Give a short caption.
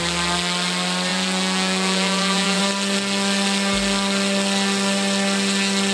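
Large 3D-printed brushless motor driving a propeller at full power: a steady hum with propeller noise and a high whine.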